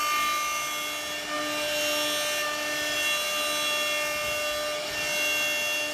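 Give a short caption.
CNC router spindle running at a steady high whine as its bit carves a floral relief into a wooden door panel, with the rasping of the bit cutting the wood.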